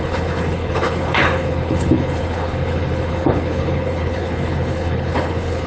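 A few light clicks and taps of small metal parts being handled on a workbench, three of them about a second and a half, two and a half, and nearly three and a half seconds in, over a steady low hum.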